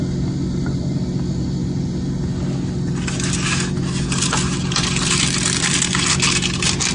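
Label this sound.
wrapper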